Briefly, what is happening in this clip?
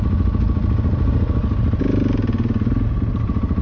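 Adventure motorcycle engine running under way with a fast, even pulsing beat.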